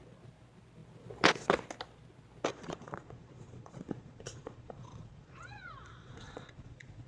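Mother cat purring steadily while her week-old kittens nurse, with a few sharp knocks and rustles, loudest about one and a half seconds in. About six seconds in, a kitten gives one short, high mew that rises and falls.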